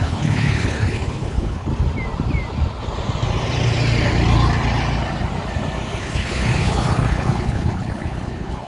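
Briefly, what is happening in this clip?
Road traffic going past: three vehicles in turn, each swelling and fading, over a steady low rumble.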